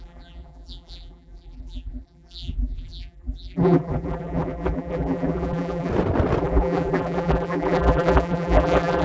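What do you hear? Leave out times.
Small birds chirping in short repeated calls over a low hum.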